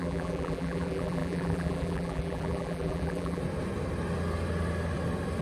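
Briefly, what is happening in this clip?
Kubota DC-105X combine harvester running steadily while cutting rice. Its diesel engine and threshing machinery make a continuous drone.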